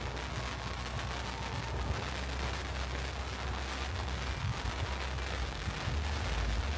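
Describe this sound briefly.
Giant fountain firework spraying sparks, with a loud, continuous crackling hiss that holds steady throughout.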